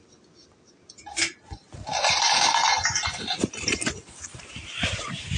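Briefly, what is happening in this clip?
Stacked plastic cups clattering as a cockatoo knocks down the cup pyramid.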